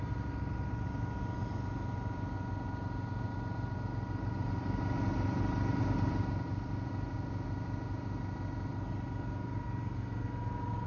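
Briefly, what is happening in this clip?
Kubota M8560 tractor's four-cylinder turbo diesel engine running steadily at idle, with a steady whine above the engine note.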